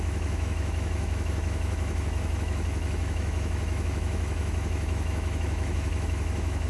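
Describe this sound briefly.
Honda Silver Wing scooter's parallel-twin engine idling steadily.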